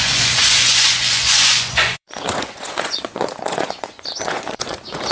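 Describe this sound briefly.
Sausages and a steak sizzling on a foil-lined grill: a steady hiss with a low hum beneath.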